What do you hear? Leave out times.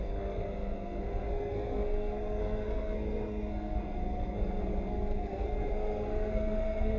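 Mazda Miata race car's four-cylinder engine heard from inside the cockpit under racing load, its revs climbing and falling through the corners.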